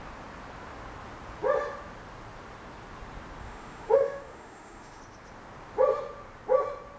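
A dog barking: five single short barks, spaced a couple of seconds apart, the last three closer together.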